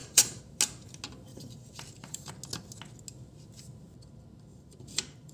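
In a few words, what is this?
CPU socket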